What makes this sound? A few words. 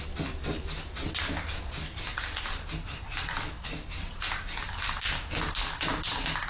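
spray paint can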